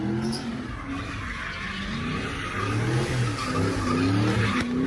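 Chevrolet Camaro doing donuts: the engine revs up and down in waves while the spinning rear tyres screech on the asphalt, loudest about four seconds in.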